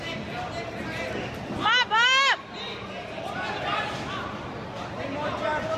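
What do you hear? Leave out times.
Ringside fight crowd.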